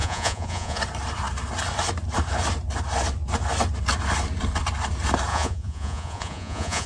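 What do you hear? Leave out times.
Plastic chainsaw top cover being handled and rubbed: irregular short scratchy rubbing and scraping strokes, one after another.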